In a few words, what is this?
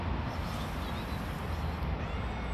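ambient noise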